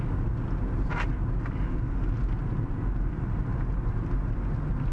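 Car in motion heard from inside the cabin: a steady low rumble of engine and road noise. A short click about a second in.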